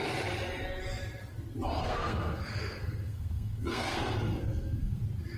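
A man breathing hard under exertion while pressing dumbbells: three faint, long, breathy exhalations about every two seconds.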